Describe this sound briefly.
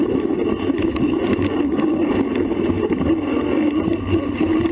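Motor of an off-road bike being ridden hard along a forest single track, its pitch rising and falling with the throttle, with short knocks from bumps in the trail.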